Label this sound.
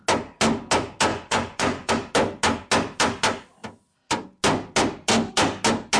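panel hammer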